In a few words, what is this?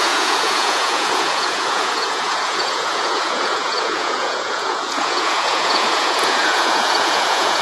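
waves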